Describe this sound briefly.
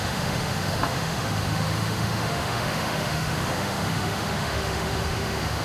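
Heavy trucks' diesel engines running slowly in an oversize-load convoy.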